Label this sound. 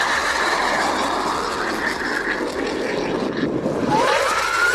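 jet aircraft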